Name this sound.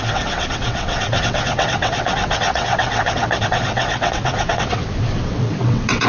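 colored pencil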